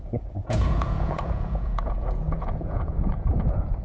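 Sharp pops of airsoft guns firing single shots at irregular intervals, over a low rumble of the camera moving. Just under a second in, a sudden loud hiss fades away over about a second.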